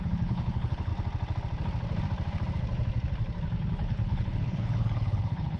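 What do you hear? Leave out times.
Single-cylinder dual-sport motorcycle engine running under way, a fast low pulsing exhaust beat that holds fairly steady.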